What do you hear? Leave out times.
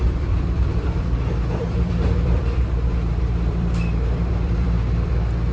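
Toronto Rocket subway train running through a tunnel, heard from inside the car: a steady low rumble of wheels on rail and running gear, with a low hum underneath.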